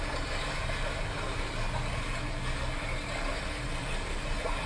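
Recorded babbling-brook nature sound playing as a steady rushing of water.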